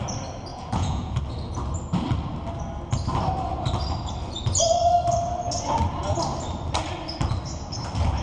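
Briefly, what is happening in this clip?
Pickup basketball game in a gym: a basketball bouncing on a hardwood court, sneakers squeaking and players shouting to each other, all echoing in a large hall.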